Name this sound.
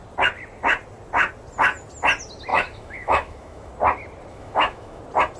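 meerkat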